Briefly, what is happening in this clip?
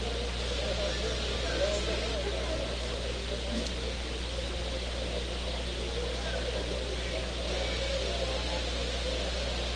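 Background murmur of voices in a pool hall over a steady low hum, with a few faint clicks of pool balls from other tables.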